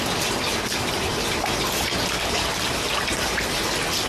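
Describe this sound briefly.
Water trickling and splashing into a garden koi pond, a steady wash with many small drips and plops.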